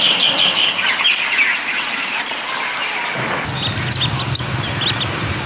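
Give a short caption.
Black-winged stilts calling.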